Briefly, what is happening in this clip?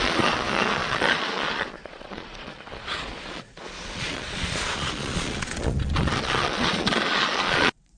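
Skis scraping over hard, scraped icy snow on a steep descent, mixed with wind on the microphone.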